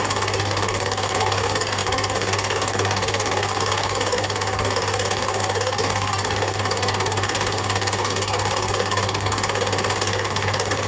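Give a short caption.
Cine film projector running: a steady motor hum with a fast, even clatter of the film mechanism.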